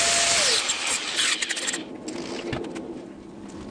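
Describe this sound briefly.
Metal-cutting and welding sounds, broken up by edits.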